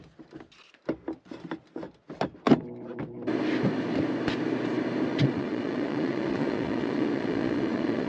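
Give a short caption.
Parchment paper rustling and metal tongs clicking as salmon is laid into an air fryer basket, with a few knocks and clicks.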